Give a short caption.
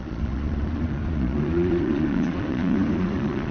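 Motorboat engine running steadily under way, with water rushing past the hull.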